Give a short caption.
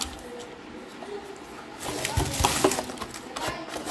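Handling sounds of unpacking a box.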